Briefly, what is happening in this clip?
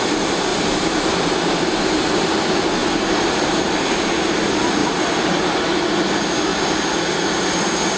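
General Electric GEnx-2B67 turbofans of a Boeing 747-8 freighter running at idle while the aircraft is under tow: a loud, steady jet engine rush with a thin high whine on top, unchanging throughout.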